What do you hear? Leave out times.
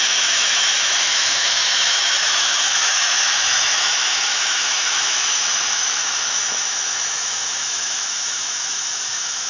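In-ground vehicle lift being lowered, giving off a loud steady hiss that fades slowly as it comes down.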